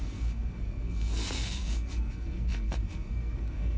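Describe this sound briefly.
A steady low rumble.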